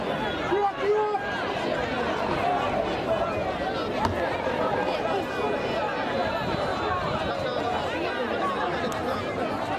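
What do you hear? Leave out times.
A football crowd's voices: many people talking and calling out at once in a steady babble, with a few louder single shouts standing out now and then.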